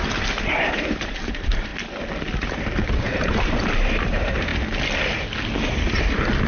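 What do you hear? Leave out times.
Mountain bike ridden down a rough dirt singletrack: a continuous rumble of tyres over dirt and roots.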